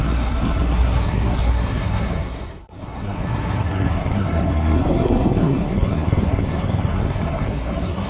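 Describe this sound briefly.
Helicopter cabin noise: the rotor and engine drone loud and steady, with a few steady whining tones over a deep rumble.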